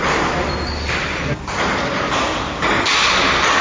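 Table tennis ball knocking back and forth off paddles and table in a rally: a series of sharp clicks at irregular spacing, the loudest about three seconds in.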